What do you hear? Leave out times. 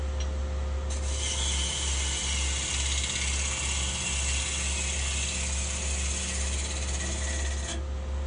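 Wood lathe running with a steady hum while a hand-held turning tool cuts the spinning wood, a scraping rush of shavings coming off in long passes.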